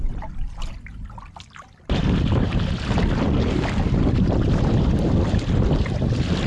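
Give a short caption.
Canoe paddling on a windy lake.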